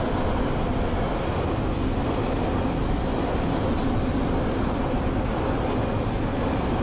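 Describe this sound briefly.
Electric train passing close by a level crossing: a steady, dense rush of wheels on rails and running gear, loud enough to drown out the crossing bell.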